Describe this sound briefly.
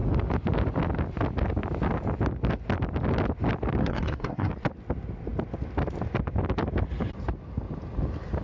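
Wind buffeting the microphone in irregular gusts over the low rumble of a car driving along a road.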